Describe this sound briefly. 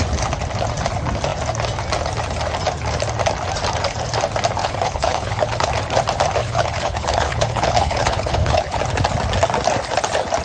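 Many shod horses of a mounted Household Cavalry column walking on a tarmac road: a continuous, overlapping clip-clop of hooves.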